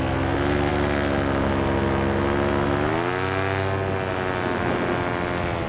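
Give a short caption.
Paramotor engine and propeller running steadily in flight.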